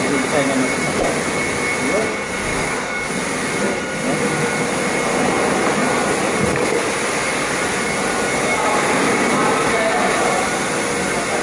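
Steady, fairly loud background hum of machinery or ventilation, with faint voices under it and two short knocks, one about a second in and a louder one near seven seconds.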